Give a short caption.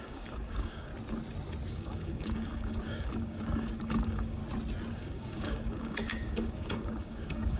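Bicycle rolling along a tarmac street: tyre and road rumble with scattered clicks and rattles from the bike.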